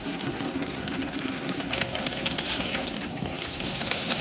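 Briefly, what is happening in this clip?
Blackened crappie fillets frying in butter in a cast-iron skillet over a gas burner, with the burner running steadily underneath.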